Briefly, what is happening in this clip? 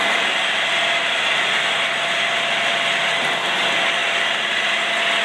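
1996 Davenport extended-bed multi-spindle automatic screw machine running: a loud, steady mechanical noise with constant whining tones through it.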